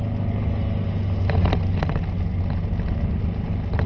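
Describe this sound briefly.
Motorcycle engine heard from the bike itself, running at speed around a tight track.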